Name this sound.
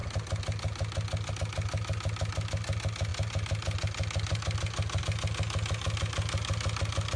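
car engine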